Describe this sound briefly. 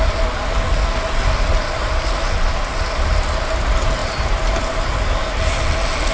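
Wind buffeting the microphone and rolling road noise of a bicycle riding along, steady throughout, with a thin steady hum underneath.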